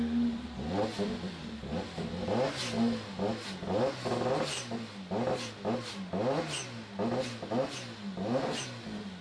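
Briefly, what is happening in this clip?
Lancia Delta S4 twincharged (supercharged and turbocharged) four-cylinder engine revving with the car standing still.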